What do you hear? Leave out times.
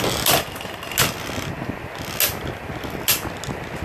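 Two Beyblade spinning tops, Galeon and Galux, clashing in a plastic stadium.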